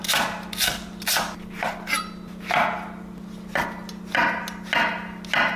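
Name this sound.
knife chopping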